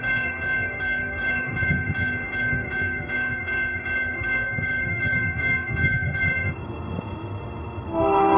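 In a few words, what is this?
train horn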